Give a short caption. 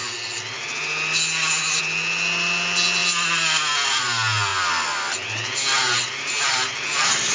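Dremel-type rotary tool with a small disc running at high speed, grinding a hardened epoxy lug on a plastic camera mount clip. The motor pitch sags and recovers as the disc bites, with repeated scratchy grinding bursts where it touches the work.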